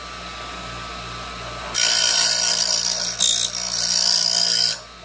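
Powered piston-ring grinder. Its motor hums, then about two seconds in a piston ring's end is pressed against the spinning grinding wheel for one pass. It grinds with a harsh hiss for about three seconds and stops abruptly when the ring is pulled away.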